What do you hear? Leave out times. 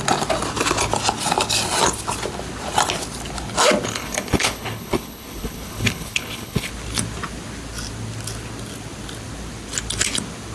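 Small plastic containers and caps being handled and opened by hand.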